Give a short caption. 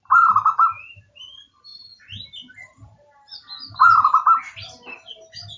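Caged zebra dove (perkutut) cooing.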